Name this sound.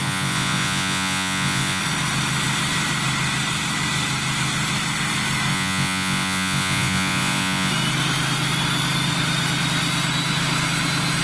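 diesel engine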